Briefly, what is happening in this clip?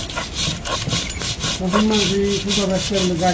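Soaked lentils being ground to paste by hand, a roller rubbing back and forth over a wooden grinding board in quick, rhythmic rasping strokes.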